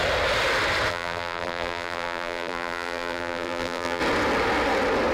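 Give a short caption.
Eurofighter Typhoon's twin EJ200 turbofan jet engines at take-off power as it rolls down the runway and climbs out.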